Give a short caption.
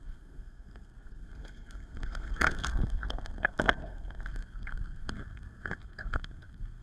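Water sloshing and splashing against the side of a small aluminium boat as a hooked fish is brought alongside.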